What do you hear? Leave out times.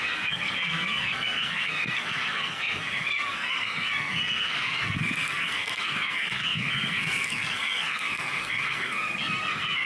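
A large flock of geese honking, many calls overlapping in one continuous chorus.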